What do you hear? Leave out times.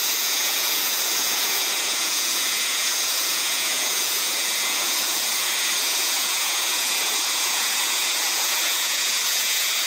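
Chorus of himeharuzemi cicadas (Euterpnosia chibensis) singing together, a steady high-pitched buzzing drone that holds unbroken throughout.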